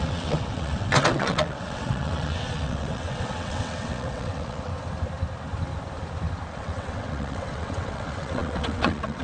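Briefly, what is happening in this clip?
Case 904B hydraulic excavator running steadily while digging and loading, its engine and hydraulics working, with a faint steady whine. Several sharp clanks and knocks come through as the bucket works through broken concrete and rubble.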